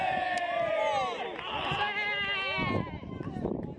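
Several men shouting long, drawn-out calls on the pitch, their voices overlapping: one long shout runs through the first second and a half, and a second follows until about three seconds in.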